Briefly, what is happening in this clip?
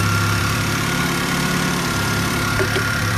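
Fiat Tempra 1.4 single-point-injection four-cylinder petrol engine (code 160A1.046) idling steadily, with a thin steady whine above the engine note.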